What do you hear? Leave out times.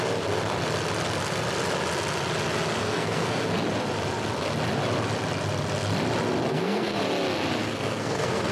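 Several demolition derby trucks' engines running hard and revving together.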